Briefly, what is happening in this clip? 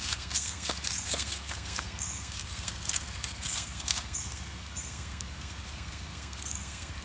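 Wood fire crackling with small snaps and clicks in a hobo stove as split sticks are pushed into its feed hole.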